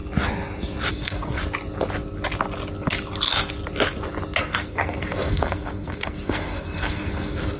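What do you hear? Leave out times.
A person eating close to the microphone: bites, crunching and chewing in irregular strokes.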